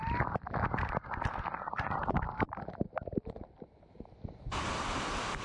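Waterfall water splashing close against the camera: irregular splats and drips, muffled with little treble. About four and a half seconds in it cuts suddenly to the steady rush of the waterfall.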